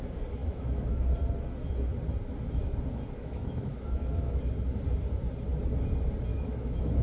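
Steady low rumble of a ship's engines and machinery, heard on deck.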